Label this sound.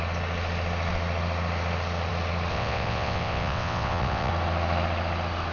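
tractor engine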